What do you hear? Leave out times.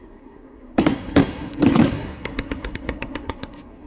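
Aerial firework shells bursting in rapid volleys of sharp bangs.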